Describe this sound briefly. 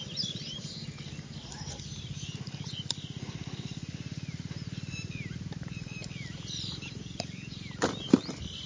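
Birds chirping again and again in short calls, over water splashing and dripping as a large carp is handled and untangled from a gill net in waist-deep river water.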